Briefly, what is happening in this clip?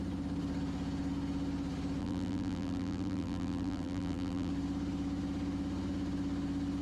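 2001 Harley-Davidson Heritage Springer's carbureted Twin Cam 88B V-twin idling, freshly rebuilt and running on choke shortly after a cold start.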